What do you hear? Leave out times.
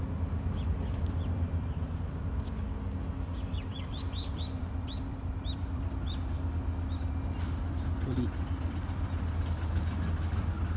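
Steady low rumble of a motor vehicle and street traffic.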